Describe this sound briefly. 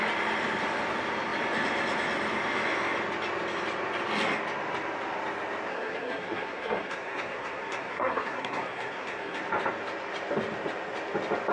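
Wood lathe running while a hand-held chisel cuts a spinning wooden spindle: a steady whir with scraping from the cutting.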